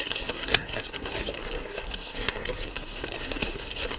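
Bicycle tyres, 32 mm gravel tyres on a road bike, rolling over a loose, rocky dirt trail: a steady crunching rush peppered with many small clicks and knocks from stones and the rattling bike.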